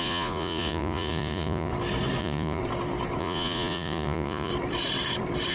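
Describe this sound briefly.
Wood lathe stopped.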